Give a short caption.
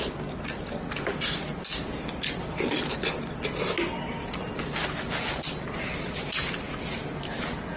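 Close-up eating sounds: chewing and biting into stewed pork hock.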